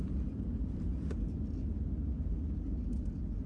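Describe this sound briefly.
Airliner cabin noise on landing: a steady low rumble with a faint steady whine that fades out.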